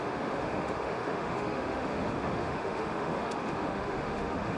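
Steady road noise of a car driving, heard from inside the cabin: tyres hissing on wet, slushy pavement.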